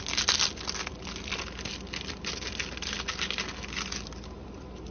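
A small clear plastic bag crinkling as it is handled and opened by hand: a run of irregular crackles that stops about four seconds in.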